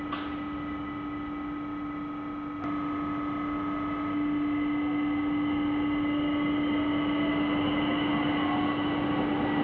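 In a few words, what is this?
electric train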